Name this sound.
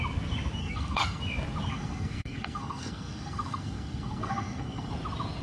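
bird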